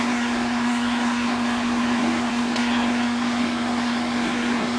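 A steady machine hum: one low tone held without change over a faint even hiss, with two faint clicks.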